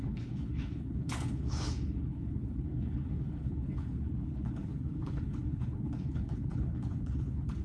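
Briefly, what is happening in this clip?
Room tone.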